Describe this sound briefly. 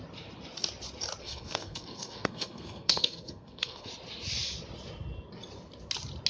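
Scissors cutting through corrugated cardboard: a run of short, rapid snips, with a few louder sharp clicks among them.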